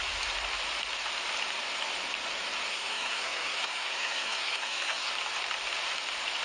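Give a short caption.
Rain pattering steadily on a car windshield, a dense, even hiss of drops striking the glass.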